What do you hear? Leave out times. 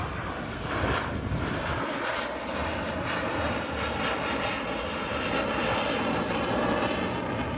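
Fixed-wing airplane engine droning as the plane flies by.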